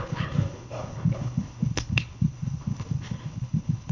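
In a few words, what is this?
clicker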